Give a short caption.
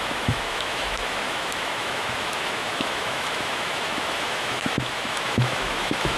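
Steady background hiss.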